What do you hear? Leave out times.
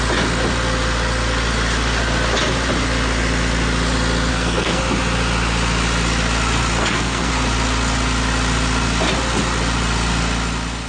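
Trailer-mounted concrete line pump running steadily.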